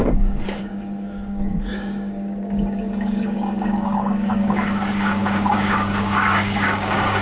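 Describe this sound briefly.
Dishwasher starting a wash program: an electric motor hum comes on with a few clicks and knocks.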